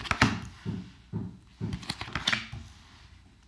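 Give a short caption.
Tarot cards being drawn and set down on a wooden table.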